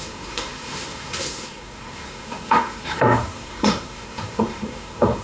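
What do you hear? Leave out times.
Irregular knocks and taps on a wooden board as a metal bench scraper cuts dough into portions and the pieces are set on a kitchen scale.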